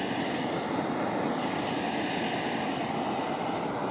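Donuts deep-frying in a wide pan of hot oil, with a steady sizzling of bubbling oil around the dough.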